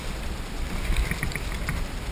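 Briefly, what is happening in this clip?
Water sloshing and lapping against a Hobie Outback kayak's hull close to the microphone, with a low uneven rumble.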